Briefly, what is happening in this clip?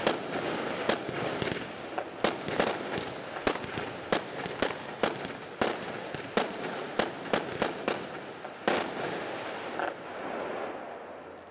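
Zeus Fireworks 'Trojan Spirit' compound of four 25 mm, 25-shot firework cakes firing in quick succession.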